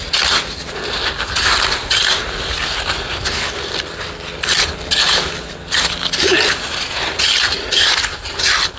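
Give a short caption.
Small metal hand rake scraping and chopping into wet, gritty tidal-flat sand while digging for Manila clams.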